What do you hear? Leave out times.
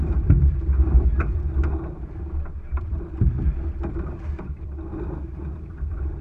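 Wind buffeting the microphone and water rushing along the hull of a Thistle sailing dinghy under way under spinnaker, a steady wash with gusty low rumble, and a few sharp clicks.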